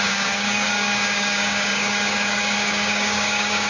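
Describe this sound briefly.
Countertop blender motor running, puréeing a habanero-mango mayonnaise sauce.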